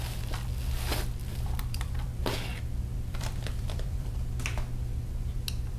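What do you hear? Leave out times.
Crinkling and rustling of the gaming mouse's white plastic wrap as it is handled and pulled off, with irregular crackles and small sharp ticks, over a steady low hum.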